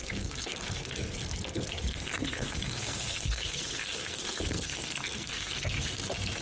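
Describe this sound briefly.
Whole trevally shallow-frying in hot oil in a frying pan: a steady crackling sizzle, with a few light taps as the fish are turned with chopsticks.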